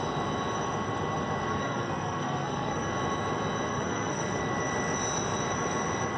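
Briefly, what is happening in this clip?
CSX EMD GP-series diesel locomotives ("geeps") idling together: a steady, even diesel rumble with a thin steady whine above it.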